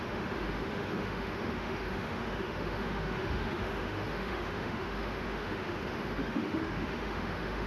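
Steady bubbling hiss of a pot of spiced biryani water coming to the boil on a stove, unchanging throughout.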